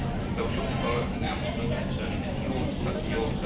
Calais, Frankreich - P&O Pride of Canterbury
Aboard the P&O ferry Pride of Canterbury, leaving Calais en route to Dover. Captain speaking and safety annoucements.
Zoom H3-VR, ambisonic recording converted to binaural, use headphones
Hauts-de-France, France métropolitaine, France